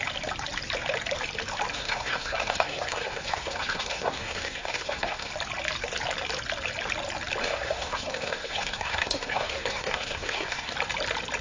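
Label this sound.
water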